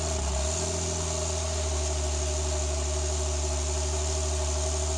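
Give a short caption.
Two Porsche engines on cold start, heard from the exhaust tips.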